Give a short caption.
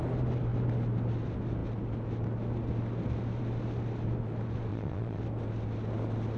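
Motorcycle engine running at steady road speed, a constant drone under wind rush over the microphone.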